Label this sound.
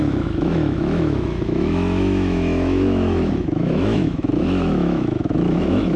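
dirt bike engine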